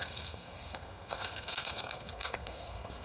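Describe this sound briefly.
A square sheet of origami paper being folded and creased by hand on a tabletop.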